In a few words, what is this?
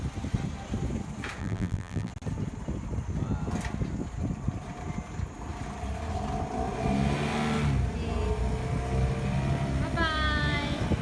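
outboard motor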